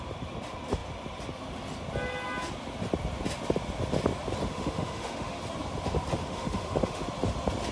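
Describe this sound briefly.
Two-car Muni Breda light-rail train passing close by on street track: a steady rumble with many sharp clicks of the wheels over the rails.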